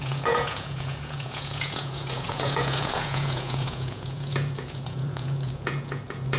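Rib-eye steak searing in hot clarified butter in a pan, a steady frying sizzle as it is turned and lifted with metal tongs. A click about half a second in, and a low steady hum underneath.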